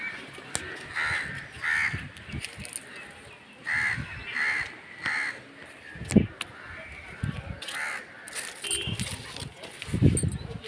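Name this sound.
bird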